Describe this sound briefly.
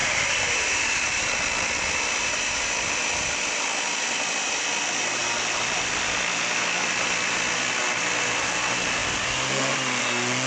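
Parkside PKSA 20-Li B2 20V cordless electric chainsaw cutting through a thick log under heavy load, its motor whine dipping and recovering in pitch as the chain bogs in the wood.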